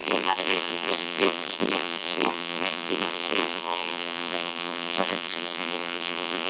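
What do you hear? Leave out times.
Close-up biting and chewing of edible chalk and Uzbek clay.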